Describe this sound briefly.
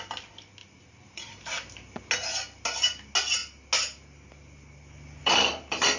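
A steel spoon scraping and clinking against a steel pan and a glass serving bowl as thick curry is scooped out: a dozen or so irregular sharp clinks and scrapes.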